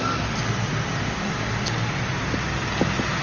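Steady low rumbling background noise, with a few faint clicks of eating by hand.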